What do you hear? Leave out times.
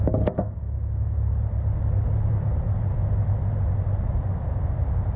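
A steady low rumble, with scattered knocks and clatters as hard objects are handled and set down on a plywood board.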